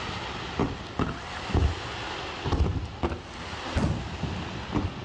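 Fireworks display: aerial shells bursting in a string of irregular deep booms, roughly one to two a second, several followed by a rolling echo, over a steady hiss.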